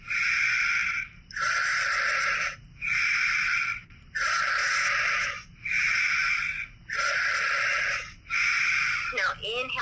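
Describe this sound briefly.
Paced breathwork breathing.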